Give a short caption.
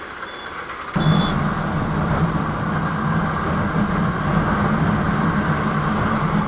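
Motorcycle engine running while riding through traffic, with wind rushing over the microphone.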